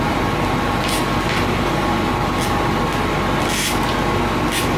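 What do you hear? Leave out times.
Steady background hum and hiss, with a few short soft rustles and clicks from hands handling the small parts of an aileron push-rod linkage on a foam wing.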